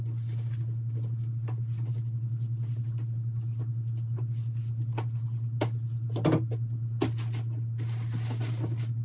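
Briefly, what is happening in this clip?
Clothes being handled and sorted by hand: fabric rustling with scattered soft clicks and a few sharper knocks.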